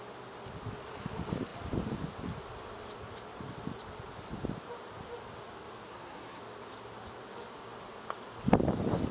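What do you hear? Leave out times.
Carniolan honey bees buzzing around an open hive as honey frames are lifted out and brushed.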